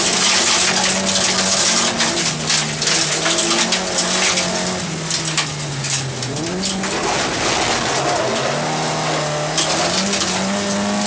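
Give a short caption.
Rear-wheel-drive Opel Kadett race car's engine, heard from inside the cabin, revving up and down over and over as the throttle opens and closes. Its tyres make a constant rushing noise on the loose dirt track.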